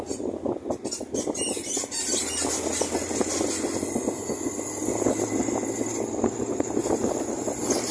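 A vehicle driving along a road, its engine running under a dense, continuous rattle and road noise.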